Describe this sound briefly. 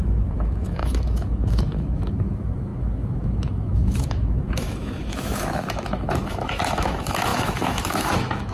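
Instant ramen pouch of paper and plastic being opened by hand.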